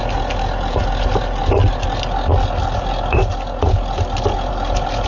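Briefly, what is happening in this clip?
Stone pestle grinding and tapping roasted serrano chiles, onion and garlic in a volcanic-stone molcajete.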